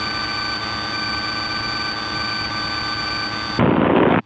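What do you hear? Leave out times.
Steady drone of a small single-engine piston airplane's engine and propeller.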